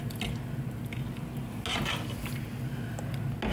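Metal spoon stirring thick dal in a stainless steel saucepan, with soft scrapes and clinks against the pot and one louder scrape about halfway through.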